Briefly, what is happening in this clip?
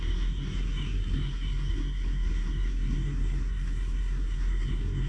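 A BMW S1000RR's inline-four engine idling steadily through a GR GP-style silencer with the dB killer and honeycomb grille removed.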